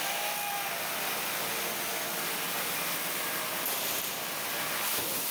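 Artificial storm from film-set effects machines: a steady, loud rush of wind-driven water spray with an engine-like drone underneath.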